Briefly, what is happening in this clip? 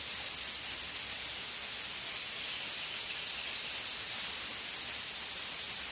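Steady, high-pitched chorus of insects, unbroken throughout.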